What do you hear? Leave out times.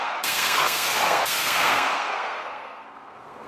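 Gunshots in an indoor firing range, fired one at a time: each a sharp crack with a ringing, echoing tail off the range walls, about twenty in all.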